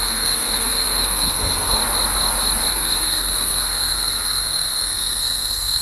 台北市士林區溪山里 - Early in the morning
Frogs calling, Cicadas, Sony PCM D50 + Soundman OKM II
信義區, 台北市 (Taipei City), 中華民國, 23 June 2012, 05:35